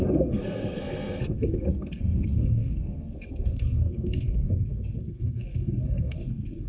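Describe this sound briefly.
Underwater sound of a diver's breathing: exhaust bubbles gurgling in a low, uneven rumble.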